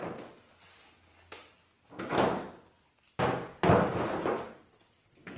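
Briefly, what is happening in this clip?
Knocks and clatter of two cordless impact wrenches and their batteries being handled and set down on a car's sheet-metal hood.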